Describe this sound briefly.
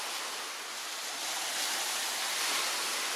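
Small sea waves breaking and washing up a pebble beach.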